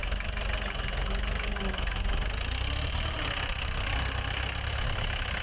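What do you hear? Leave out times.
1956 International B-250's four-cylinder diesel engine running steadily under load as the tractor pulls a two-furrow reversible plough through the ground.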